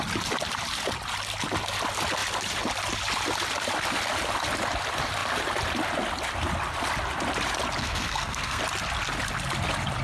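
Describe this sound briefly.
Dogs wading and splashing through a shallow stream: constant running, splashing water with many short splashes from their legs, over the stream's flow.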